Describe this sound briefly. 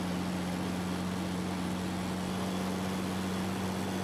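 Heavy diesel vehicle engine running steadily.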